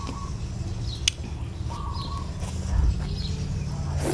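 Eating sounds from biting into a whole balut (fertilised duck egg) dressed in spicy sauce: fingers working in the wet salad, then a wet bite and chewing near the end. Short bird chirps sound in the background.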